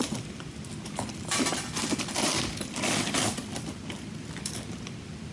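Rustling and crinkling as a new handbag's chain strap, tag and wrapping are handled, in several short bursts, the loudest about two and a half seconds in, then quieter.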